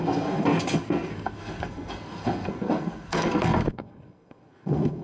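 Suitcase wheels rolling over a wooden floor, a rumble broken by clicks and knocks, with two louder knocks about three seconds in. The sound then drops away briefly and is followed by a single thump.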